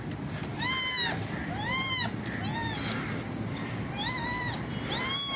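Angry kitten meowing five times in quick succession, each high call rising then falling in pitch, starting about half a second in.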